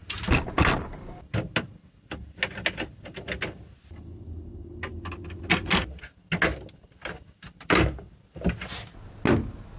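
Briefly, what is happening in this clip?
LEGO Technic plastic parts clicking and clacking as pins, beams and frames are handled and pressed into place by hand: a series of separate sharp snaps and knocks.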